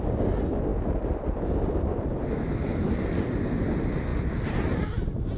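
Heavy wind buffeting the microphone, with the high whine of a Realacc GX210 racing quadcopter's brushless motors rising and falling as it flies, strongest from about halfway through to near the end.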